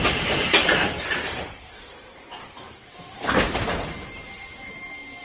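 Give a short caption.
Compressed-air hiss from a 205 series commuter train's pneumatic door engines as the doors close before departure.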